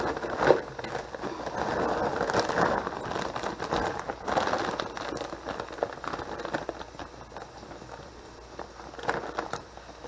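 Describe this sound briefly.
Plastic bags of frozen vegetables crinkling and rustling as they are handled, with many small irregular clicks and crackles, and frozen mixed vegetables poured from the bag onto a plate.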